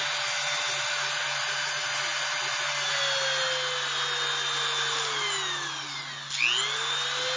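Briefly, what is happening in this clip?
Dremel MultiPro 395 Type 6 variable-speed rotary tool, its brushed motor running with no chuck fitted.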